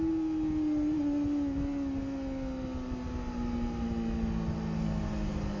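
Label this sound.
motorcycle engine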